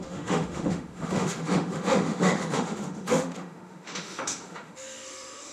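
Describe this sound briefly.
Electric hand planer spinning up and running with a steady whine as it shaves the plywood sheer edge of a boat hull.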